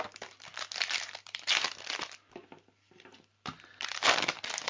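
Foil wrapper of a Yu-Gi-Oh! booster pack crinkling and tearing as it is opened. It comes in two spells, with a short lull about two and a half seconds in.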